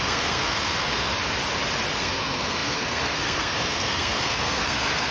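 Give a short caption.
Heavy wind-driven rain pouring down steadily in a severe storm.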